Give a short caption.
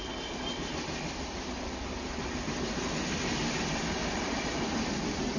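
Passenger train coaches rolling past on the track.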